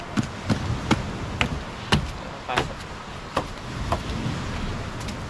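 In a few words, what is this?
footsteps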